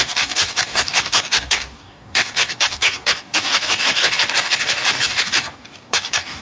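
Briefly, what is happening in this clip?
Gravelly concrete mix poured from a metal scoop into a post hole with a gritty rattle.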